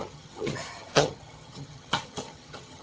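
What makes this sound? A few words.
hair dryer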